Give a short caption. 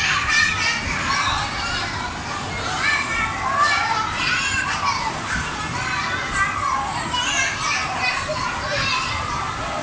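Many children's voices at once: a continuous hubbub of children playing and calling out.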